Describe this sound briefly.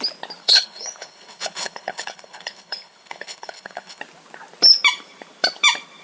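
Eurasian coots giving their fight call.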